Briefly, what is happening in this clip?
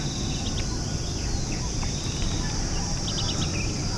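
Small birds calling with scattered short chirps and a few quick trills, over a steady high insect drone and a low rumble of wind on the microphone.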